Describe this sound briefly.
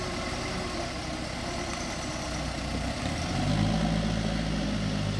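Diesel engine of a loaded Mitsubishi light truck labouring through deep mud.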